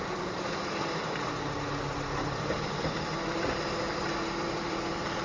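Toyota 80 series Land Cruiser engine running steadily at low revs as the truck crawls up a steep hill-climb track.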